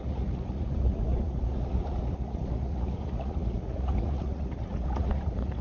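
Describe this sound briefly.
Wind buffeting the microphone over choppy sea water, a steady low rumble, with a few faint clicks.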